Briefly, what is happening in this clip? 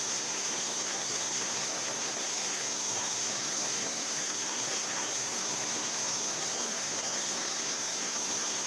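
River water flowing steadily over a shallow stream bed, a constant rushing sound with no breaks.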